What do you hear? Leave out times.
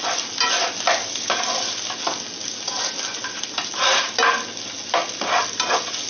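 Sliced onion and minced garlic sizzling in hot oil in a nonstick frying pan. A spatula stirs and scrapes across the pan in repeated short strokes.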